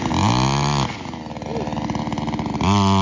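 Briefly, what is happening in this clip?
Huyosen 6020E 60 cc two-stroke chainsaw running, revved up and down in repeated bursts.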